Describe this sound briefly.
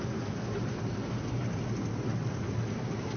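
Small amusement-park ride train running along its track: a steady rumble of the cars and drive with a low hum.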